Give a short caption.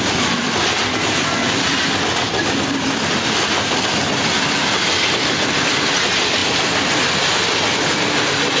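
Passenger train: the locomotive horn gives three short blasts while a low hum builds as the train approaches.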